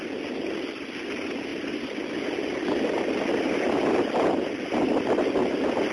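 Wind rushing over a camcorder microphone as it moves down a ski slope, a loud steady low rush that grows louder about halfway through.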